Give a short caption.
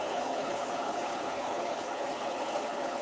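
A steady mechanical whir with a hum in it, unchanging throughout, like a fan or blower running.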